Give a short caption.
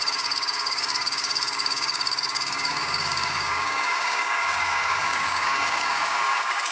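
A few faint clicks.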